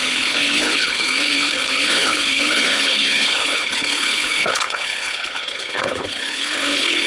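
Enduro motorcycle engine revving up and down as it is ridden, with a couple of sharp knocks about four and a half seconds in.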